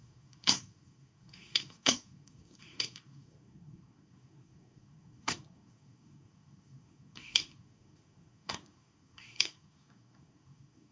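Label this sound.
tool handling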